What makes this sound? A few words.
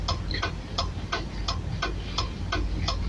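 ticking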